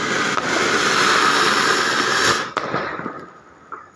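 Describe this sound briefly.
Ground fountain firework (anar) spraying sparks.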